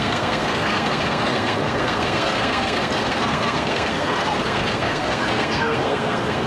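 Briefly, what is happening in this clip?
Whitewater rushing steadily down the concrete channel of a river-rapids ride.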